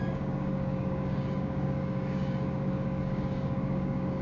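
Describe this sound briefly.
MAN NG 262 articulated city bus running.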